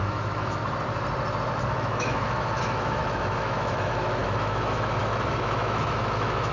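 Tractor engine running steadily with a low, even drone, and two faint short clicks near the middle.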